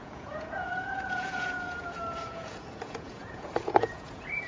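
A rooster crowing: one long call about half a second in, its pitch sagging slowly until it stops. A few sharp clicks follow about three and a half seconds in, the loudest sounds here, then short high chirps near the end.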